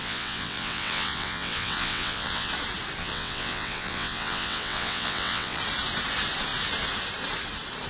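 Passenger train passing at speed close by: a steady, loud rushing noise of wheels and air with wind buffeting the microphone, easing off near the end as the last coaches go by.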